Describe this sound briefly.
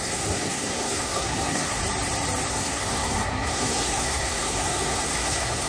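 Compressed-air paint spray gun spraying a car bumper.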